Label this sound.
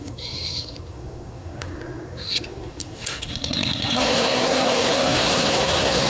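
chainsaw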